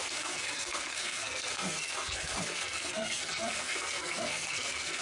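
Steady rush of running water, like a tap filling a bathtub, with a piglet's short soft grunts about twice a second starting around the middle.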